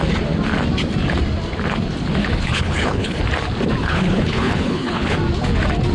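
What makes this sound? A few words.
outdoor ambience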